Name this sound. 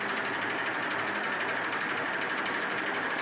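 tractor engine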